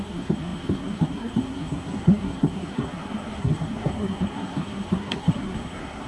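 An 8-week embryo's heartbeat picked up by the ultrasound machine's pulsed Doppler and played through its speaker: a fast, regular pulse of about three beats a second, matching the heart rates of about 173–178 beats a minute read for the twins.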